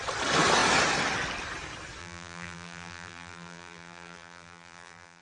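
Sea wave washing over a pebble beach: a surge of rushing water about half a second in, then a long wash that dies away and fades out near the end.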